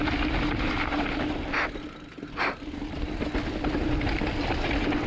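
Giant Reign mountain bike riding down a dirt trail: continuous rumble and rattle of tyres and bike over the ground with a steady whirring tone, and two short hissing bursts about one and a half and two and a half seconds in.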